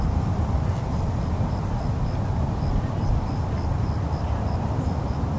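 High insect chirping in a steady, even pulse about three to four times a second, over a low rumble of wind on the microphone.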